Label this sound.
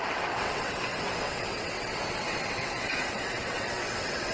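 TIG welding arc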